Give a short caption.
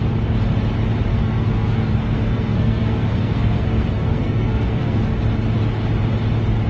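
Car cruising at steady highway speed, heard from inside the cabin: a constant low engine and road hum over tyre noise, unchanging throughout.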